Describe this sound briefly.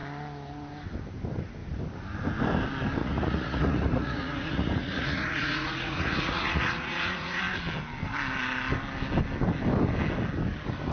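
Off-road racing buggy engines revving hard, their pitch climbing and dropping back with gear changes.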